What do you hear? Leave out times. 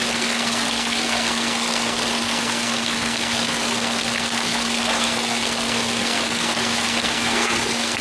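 Water splashing and trickling steadily as it spills over the scalloped rims of a tiered stone garden fountain into the bowls and basin below. A steady low hum sits underneath.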